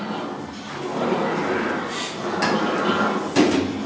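An English wheel rolling a large steel sheet back and forth as the panel is wheeled to a crown, a steady rolling rumble with two sharp metallic knocks from the sheet partway through.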